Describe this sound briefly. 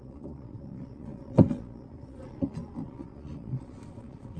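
Honeybees humming faintly around an open horizontal hive.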